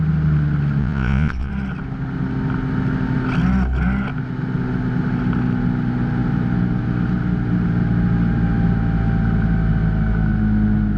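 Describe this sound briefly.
Electric motor and propeller of a Skyhunter FPV plane running in flight, picked up by the onboard camera; the motor pitch steps up and down with the throttle.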